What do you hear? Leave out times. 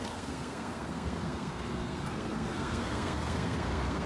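Street traffic.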